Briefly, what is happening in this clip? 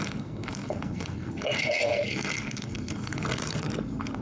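Plastic spice packet crinkling and rustling while ground coriander is poured from it into a glass jar.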